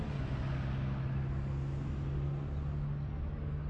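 A vehicle engine running steadily: an even low hum over a wide rushing noise, with no change in pitch or level.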